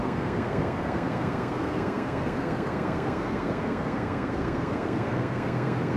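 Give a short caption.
Steady rush of a fast-flowing river running over shallow rocky riffles, with no breaks.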